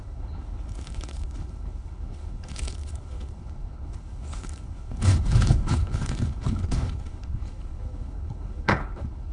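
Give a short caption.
Serrated bread knife sawing through the crisp crust of a sourdough loaf on a wooden cutting board.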